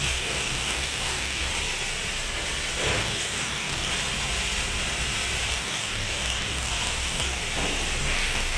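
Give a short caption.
Hand-held sparkler burning with a steady fizzing hiss, broken by a few brief crackles.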